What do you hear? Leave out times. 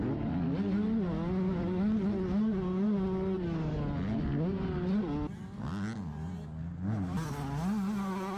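Motocross bike engines revving hard and easing off as riders accelerate out of corners and shift gears, the pitch climbing and falling over and over. The sound changes abruptly several times.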